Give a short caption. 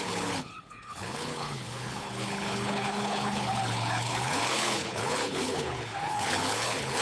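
Monster truck engine revving up and falling back over and over as it is driven hard around a dirt track, with a few brief drops where the throttle comes off.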